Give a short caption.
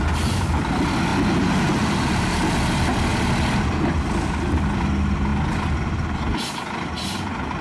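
Heavy diesel earthmoving machinery running continuously, its engine note rising and falling under load, with a few short sharp noises.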